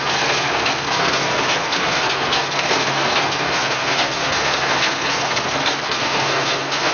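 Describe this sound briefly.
MB Trac 900 Turbo tractor's diesel engine running steadily under load, driving a New Holland 276 small square baler through the PTO while it bales barley straw, with the baler's mechanism clattering. Heard from inside the tractor cab.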